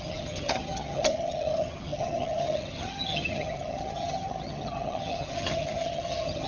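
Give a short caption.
Doves cooing almost without a break, a low wavering coo repeated over and over, with a few faint high chirps of small birds.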